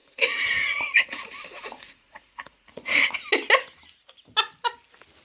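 A person laughing in three loud bursts.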